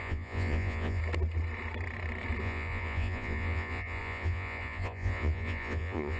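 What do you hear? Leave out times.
Wind rushing over a bike-mounted action camera's microphone on a mountain bike descent, a loud steady low rumble, with frequent rattles and knocks from the bike bouncing over rough singletrack.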